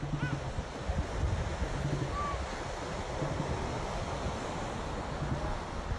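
Ocean surf washing onto a sandy beach, a steady rush of breaking waves, with wind buffeting the microphone as a low rumble.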